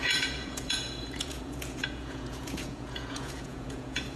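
A few sharp clicks and light taps of a metal fork and fingers on a plate as the baked pot-pie crust is pulled off, the loudest just after the start and another about a second in, then smaller scattered ticks.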